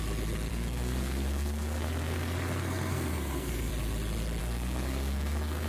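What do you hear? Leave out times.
Truck-mounted borewell drilling rig running while drilling.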